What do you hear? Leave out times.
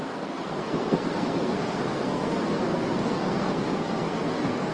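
Ocean surf breaking and washing up a sandy beach.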